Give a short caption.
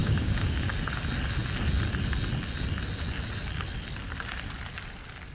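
Outdoor movement noise: a steady low rumble like wind on the microphone, with scattered small ticks.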